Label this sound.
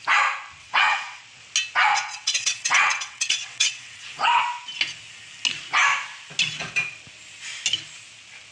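cooking utensils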